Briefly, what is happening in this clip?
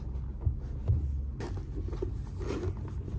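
Zippers being pulled in short rasping strokes on a clear plastic pencil pouch and a zippered carry case, with light rustling and small knocks from handling them.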